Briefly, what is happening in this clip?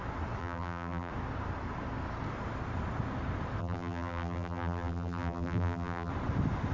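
Steady road noise of a car on the move.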